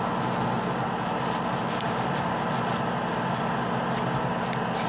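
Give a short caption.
Steady hum of a small electric motor in the airbrush setup.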